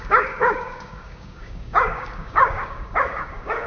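A dog barking repeatedly, about eight short barks, with a pause of about a second after the first three.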